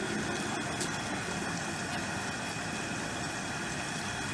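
Propane turkey-fryer burner running under a pot of hot oil with a turkey frying in it, a steady low rumble.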